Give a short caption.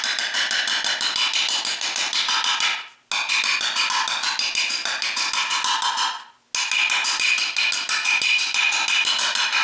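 Small-faced hammer striking a thin aluminum fender panel laid over a sandbag, in four long runs of rapid, even blows sped up by fast-forward.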